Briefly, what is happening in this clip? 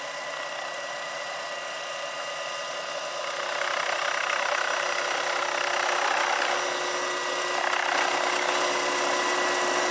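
Large electric scale model Bell-212 helicopter in low hovering flight: the steady whine of its electric drive over the whoosh of the rotor.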